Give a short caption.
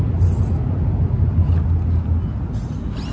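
Small RC crawler's 90-turn 130 brushed motor and geartrain whirring under load, with clicks, creaks and knocks as the tyres scrabble against rock without enough grip to climb.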